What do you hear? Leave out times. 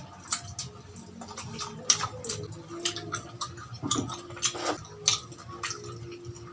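Close-miked eating sounds: chewing, lip-smacking and the small wet clicks of fingers pulling apart fried chicken, a steady run of quick clicks and smacks.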